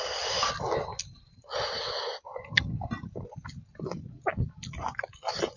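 Close-miked mouth sounds of a man eating by hand: two loud breathy hisses in the first two and a half seconds, then wet chewing with quick smacks and clicks.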